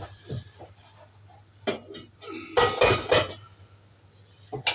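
Stainless steel mixing bowl clanking and knocking as it is handled with a tea towel and fitted onto a stand mixer, with the loudest cluster of metal clunks about two and a half seconds in.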